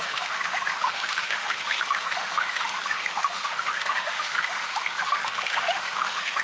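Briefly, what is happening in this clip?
Steady running water, like a small stream trickling over stones, with many small splashes and no break.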